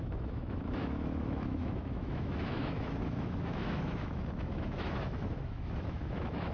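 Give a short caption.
Single-cylinder four-stroke dirt bike engine running under way on a dirt road.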